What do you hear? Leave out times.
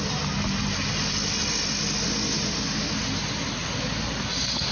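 Steady low outdoor rumble, with dry leaves crackling and rustling now and then as small animals move over them.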